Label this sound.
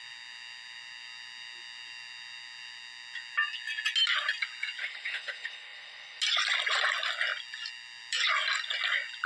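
food splashing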